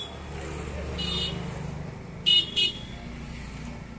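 Road traffic with a vehicle engine running and short horn toots: one about a second in, then two quick toots close together near the three-second mark, the loudest sounds here.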